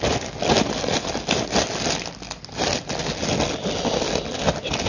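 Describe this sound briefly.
Clear plastic packaging bag crinkling and rustling irregularly as it is opened and handled.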